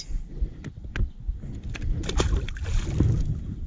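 Water sloshing and splashing beside a small fishing boat, with a few sharp clicks and knocks of handling, over a steady low rumble.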